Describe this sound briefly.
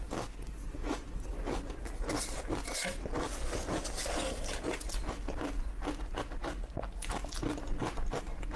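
Close-up chewing of dense reshaped ice coated in milk powder: a rapid, irregular run of crisp crunches and crackles, with a metal spoon scraping a stainless steel bowl.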